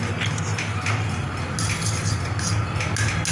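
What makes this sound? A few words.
parrot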